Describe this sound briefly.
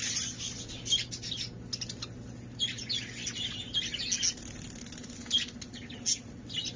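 A group of budgerigars chattering continuously in quick, high, irregular chirps and warbles, with flutters of wing flapping.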